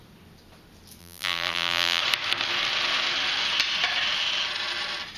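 A shower of loose coins jingling and clattering, starting suddenly about a second in and lasting nearly four seconds before fading.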